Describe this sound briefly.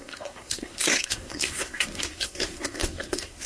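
Close-miked chewing and crunching of mouthfuls of rice with fried potato sticks eaten by hand, a run of short crackly clicks with a few louder bursts, mixed with wet squishes of fingers gathering food on the plate.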